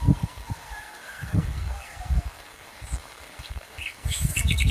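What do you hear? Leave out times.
Wind buffeting the microphone in gusts.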